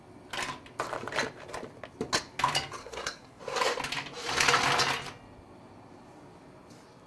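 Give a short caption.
Mussel shells clattering as handfuls are dropped from a metal bowl into a frying pan, in a run of irregular bursts.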